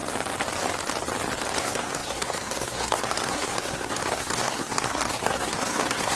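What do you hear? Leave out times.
Steady rain falling onto open water, an even hiss of many drops striking the surface.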